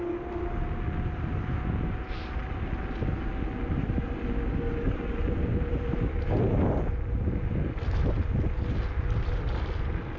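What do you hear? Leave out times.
Electric scooter riding in traffic: steady wind and road rumble with a thin motor whine that slowly rises in pitch.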